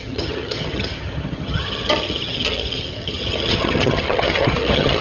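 Rustling and handling noise with scattered short, sharp clicks and knocks, denser and louder in the last second and a half.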